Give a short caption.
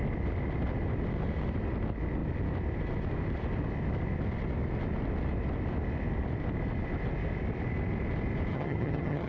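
Off-road vehicle engine running steadily while riding a dirt trail, with a steady high whine over it and wind noise on the microphone.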